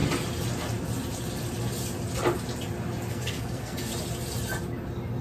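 Kitchen tap running into the sink as raw Cornish hens are rinsed under it, with a knock at the start and another about halfway through. The water shuts off near the end.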